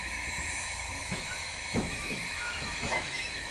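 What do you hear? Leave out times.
A 760 mm narrow-gauge train rolling round a curve. The wheel flanges squeal in steady high tones over the running rumble.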